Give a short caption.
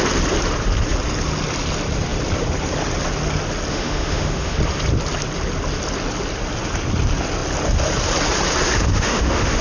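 Small ocean waves washing and lapping against the boulders of a rock jetty.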